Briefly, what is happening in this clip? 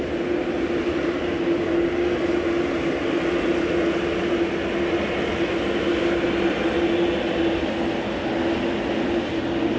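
Boeing 787-8 Dreamliner's GEnx-1B turbofan engines running at taxi idle.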